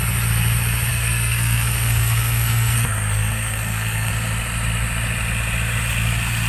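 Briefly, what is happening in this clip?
A small engine running steadily at one even pitch.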